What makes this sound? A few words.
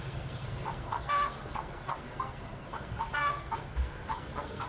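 chicken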